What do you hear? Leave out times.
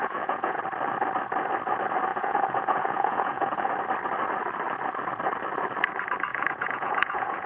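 A steady drone with a faint hum in it, heard through water.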